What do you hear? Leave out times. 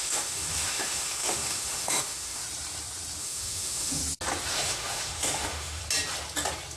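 Boiled mutton pieces sizzling in hot oil in a stainless steel kadai, stirred with a steel ladle that scrapes and clinks against the pan at irregular intervals.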